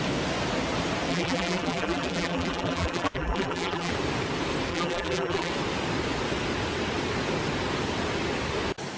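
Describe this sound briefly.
Steady rush of white water from a waterfall cascading over rocks.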